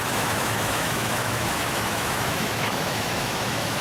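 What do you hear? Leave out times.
Steady rushing outdoor noise, even and hiss-like.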